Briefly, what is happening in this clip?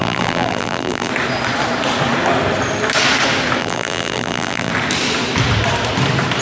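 Table tennis balls clicking rapidly and irregularly off bats and tables from several matches played at once in a large sports hall, with players' voices in the background.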